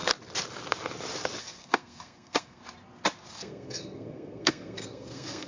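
A narrow steel spade chopping into hard soil to dig a post hole: irregular sharp chops and scrapes of the blade in the dirt, with dry leaves crunching underfoot.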